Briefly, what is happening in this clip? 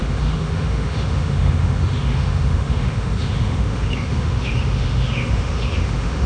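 Honey bee swarm buzzing, a steady low drone all around, with many short high chirps scattered over it.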